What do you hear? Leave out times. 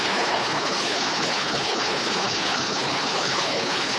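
Steady rushing noise of an R142 subway train standing at the platform with its doors open.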